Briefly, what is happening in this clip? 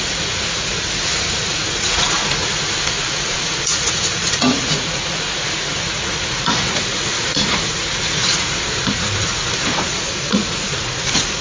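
Vegetables stir-frying in a wok.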